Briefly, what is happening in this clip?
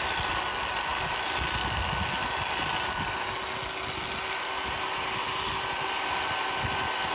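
Biax power scraper running steadily, its reciprocating blade stroking across the cast iron slide ways of a lathe compound to cut a crosshatch scrape pattern.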